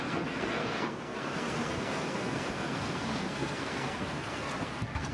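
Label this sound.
rushing water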